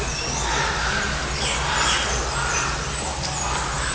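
Birds chirping: short high-pitched chirps that dip and turn back up, repeating every second or so over a steady low hum and a faint murmur of voices.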